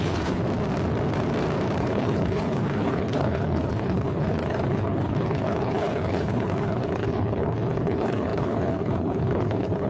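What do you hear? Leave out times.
Ariane 5 launch vehicle's two solid rocket boosters and cryogenic main engine at liftoff.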